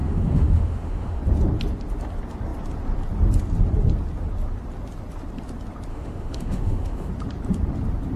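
Wood fire burning in a fireplace: a low rumble of flames that swells and eases, with scattered sharp crackles and pops from the burning logs.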